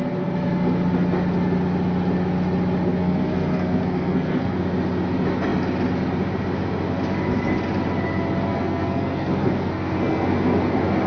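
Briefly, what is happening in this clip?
Sanriku Railway diesel railcar running along the line, heard from inside: a steady engine drone under rail noise, with occasional faint wheel clicks.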